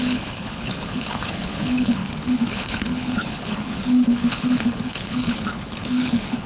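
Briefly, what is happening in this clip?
Metal detector sounding a dozen or so short low-pitched beeps as its search coil sweeps through dense leafy ground cover, with the leaves rustling and swishing against the coil.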